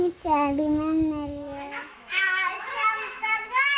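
A young child singing, holding a long steady note; about two seconds in, a higher, brighter child's voice carries on the singing.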